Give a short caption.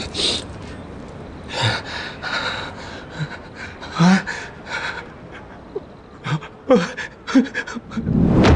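A man panting and gasping in distress, with short sobbing cries between breaths.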